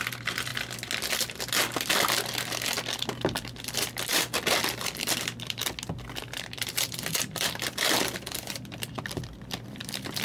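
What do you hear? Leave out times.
Foil wrappers of Mosaic football card packs being crinkled and torn, with cards being handled, in irregular bursts.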